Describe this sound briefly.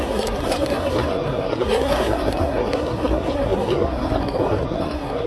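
Steady wind and road noise from riding a bike.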